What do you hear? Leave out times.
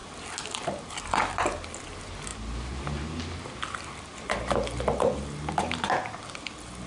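Spatula scraping and stirring thick hummus inside a plastic NutriBullet cup: quiet squishing, with scattered short knocks and scrapes of the utensil against the cup.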